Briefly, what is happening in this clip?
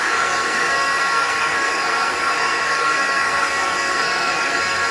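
Handheld electric air dryer blowing steadily over damp paper craft pieces.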